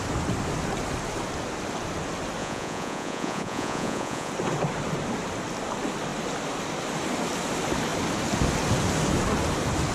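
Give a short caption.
Rushing whitewater of a river rapid splashing around a kayak as it runs down through it, with wind buffeting the microphone.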